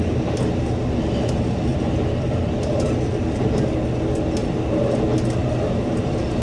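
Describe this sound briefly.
783-series electric express train running at speed through a tunnel: a steady rumble of wheels and running gear with a low hum, and faint scattered clicks.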